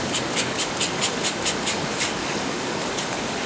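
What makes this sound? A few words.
paintbrush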